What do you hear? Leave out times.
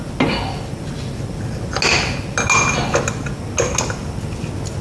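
Metal hand tools clinking against engine parts: a handful of sharp separate clinks.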